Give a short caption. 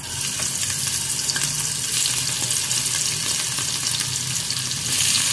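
Whole prawns frying in hot oil in a nonstick wok.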